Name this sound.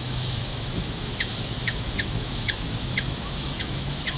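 hummingbird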